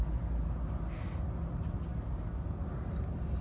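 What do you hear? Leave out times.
Crickets chirping in a steady rapid pulse, over a constant low rumble of background noise.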